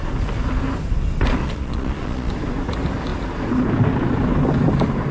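Mountain bike riding fast down a dirt singletrack: a steady rumble of tyres on the trail, with sharp rattling clacks from the bike over bumps, once about a second in and in a quick cluster near the end.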